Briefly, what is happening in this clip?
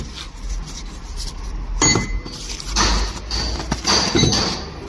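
Packaging film rustling and crinkling as wrapped packs are handled, with several sharp clacks at irregular intervals.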